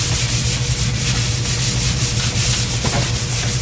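Whiteboard eraser wiping marker off a whiteboard: faint, repeated rubbing strokes over a steady low hum.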